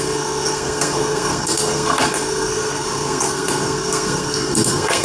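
A scattered handful of sharp clicks from computer keyboard keys and mouse buttons, over a faint steady hum.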